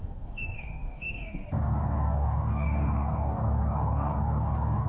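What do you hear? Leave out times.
A bird calling in woodland.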